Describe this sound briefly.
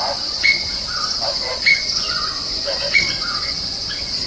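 Forest birds calling over a steady high insect drone.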